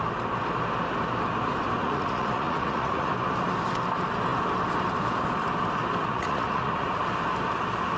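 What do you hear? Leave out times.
Steady engine and road noise heard inside a moving car's cabin.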